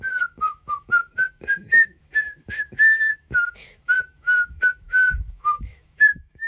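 A short, bouncy tune whistled in quick separate notes, about three a second, stepping up and down in pitch before it stops.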